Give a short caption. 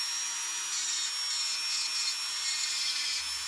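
Dremel 3000 rotary tool running with a steady high whine, its small bit grinding leadless solder wire into a bird's toe. The pitch wavers and dips now and then.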